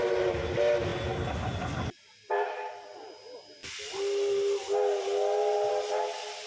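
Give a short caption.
A steam locomotive's whistle blowing two long blasts, several pitches sounding together, over loud hissing of steam from the cylinder drain cocks as the engine pulls away.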